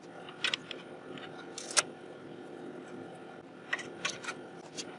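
A few sharp, separate metal clicks and clinks as tools and parts are handled on a lathe's tooling plate, the loudest about two seconds in.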